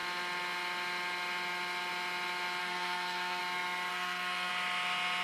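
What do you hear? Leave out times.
Brushless spindle motor from a Lite-On DVD writer spinning a dual-layer DVD at about 12,000 RPM under a sensorless controller.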